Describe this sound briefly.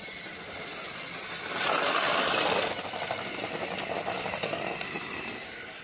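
Battery-powered toy train's motor running steadily.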